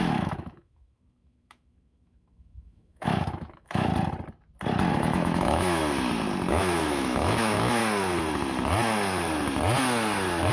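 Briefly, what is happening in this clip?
Stihl 025 two-stroke chainsaw being pull-started: one pull, a pause.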